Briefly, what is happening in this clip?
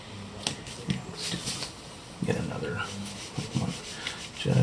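Charcoal drawing tools rubbing and scratching on drawing paper in a run of short strokes.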